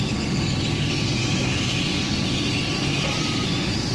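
Steady background noise: an even low rumble with a hiss above it.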